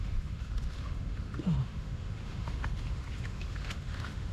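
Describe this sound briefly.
Shallow muddy water splashing and trickling as fish are scooped by hand in a field pool: a run of short sharp splashes and ticks over a steady low rumble.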